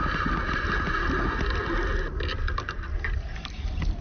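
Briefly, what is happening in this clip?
Fishing reel whirring steadily with a high whine while a hooked fish is fought.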